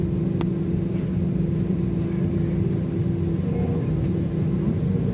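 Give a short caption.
Steady drone inside an airliner's cabin as it taxis, from the jet engines at idle and the cabin air, carrying two held hum tones.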